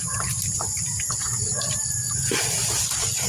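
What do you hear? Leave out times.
Steady high-pitched chirring of insects, with a few faint clicks and scrapes as a plastic compression fitting is hand-tightened onto a PVC ball valve.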